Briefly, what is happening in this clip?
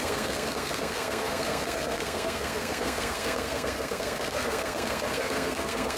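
Shvetsov ASh-82T fourteen-cylinder radial engine of an Ilyushin Il-14T running steadily at idle.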